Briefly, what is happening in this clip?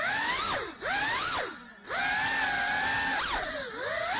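Electric motors and propellers of a small FPV cinewhoop drone whining, the pitch sweeping up and down with the throttle. The whine dips and drops out briefly a few times as the throttle is cut.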